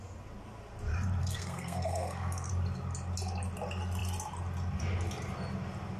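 Cooled orange syrup, thickened with cornflour, being poured through a strainer, dripping and splashing into the bowl below, with a low steady hum starting about a second in.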